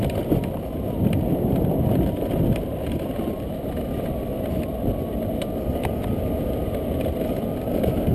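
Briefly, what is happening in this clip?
Automatic scooter riding along.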